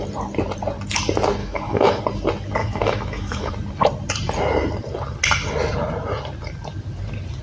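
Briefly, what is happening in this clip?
A man chewing and smacking over mouthfuls of rice and chicken kosha eaten by hand, close to the microphone: many short, irregular smacks and clicks.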